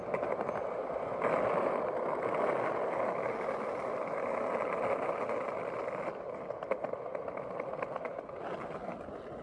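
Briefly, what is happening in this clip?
Loud skateboard wheels rolling over pavement and paving tiles: a steady rolling rumble that swells and eases in stretches, with scattered sharp clacks.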